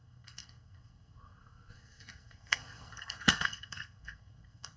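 Plastic parts of a Tobot transforming toy robot clicking and snapping as it is folded into car form by hand. There are scattered small clicks, with a sharper snap about three and a half seconds in.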